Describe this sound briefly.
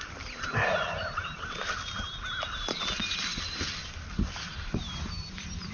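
Outdoor birds calling, with repeated short chirps and warbling notes, over scattered light clicks and rustles.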